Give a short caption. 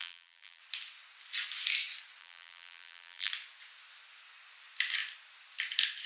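Kitchen knife striking a bamboo cutting board.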